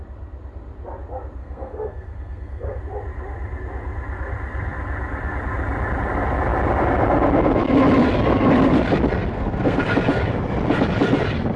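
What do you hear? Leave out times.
A Class 60 diesel-hauled train of coal hopper wagons passing directly over a camera set between the rails.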